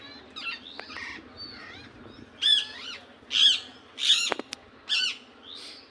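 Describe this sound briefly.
Indian ringneck parakeet giving its natural call: short, shrill squawks repeated in bursts.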